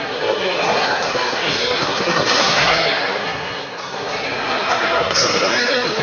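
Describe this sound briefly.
Chatter of several voices echoing in a large sports hall, with balls bouncing on the hard floor now and then.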